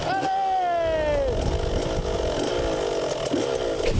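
125 cc two-stroke motocross bike engine: the revs drop sharply over the first second or so, then it runs at a fast idle, and it dies away just before the end.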